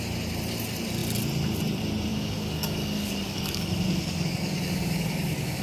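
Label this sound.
car engine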